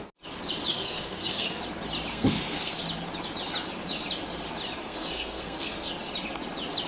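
Newly hatched Kadaknath chicks peeping over and over: short, high chirps that fall in pitch, about three a second. The sound cuts out briefly just before half a second in, and there is one soft knock about two and a half seconds in.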